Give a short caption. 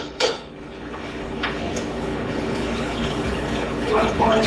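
Three sharp plastic clicks in quick succession as a lid is pressed and snapped onto a plastic blender jar.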